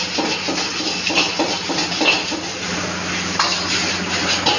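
Metal ladle clanking and scraping against a wok as stir-fried noodles are tossed, in quick knocks several a second, with a sizzle of frying and a steady low hum underneath.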